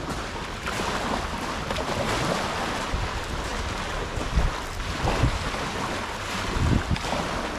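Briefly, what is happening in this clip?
Sea waves washing on a beach.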